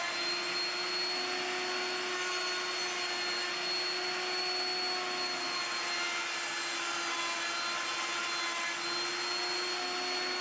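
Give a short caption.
Router motor on a home-built CNC router running at full speed with a steady high whine, its pitch dipping slightly now and then as it cuts into a wooden board. A shop vacuum pulling dust from the router's shroud runs along with it.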